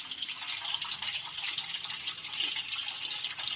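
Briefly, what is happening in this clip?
Lassi (thin yogurt buttermilk) being poured from a plastic bag through a steel mesh strainer into a pot.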